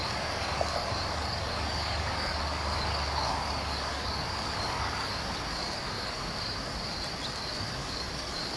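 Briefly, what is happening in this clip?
Crickets chirping in a steady chorus, a pulsing high trill that goes on without a break.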